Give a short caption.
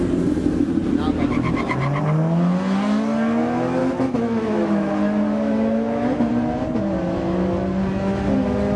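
Cars accelerating hard down a drag strip. Their engines rev with pitch climbing and dropping back at each gear change, and more than one engine is heard at a time.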